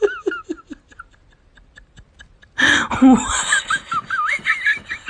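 A person laughing in quick, rhythmic bursts that fade out after about a second; after a short lull, louder, high-pitched squealing laughter breaks out about three seconds in.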